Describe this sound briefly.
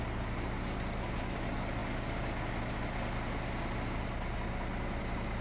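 Heavy truck's diesel engine running steadily.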